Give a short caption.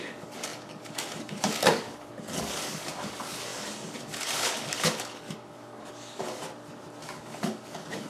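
Brown packing paper rustling and crinkling and a cardboard box knocking as it is handled.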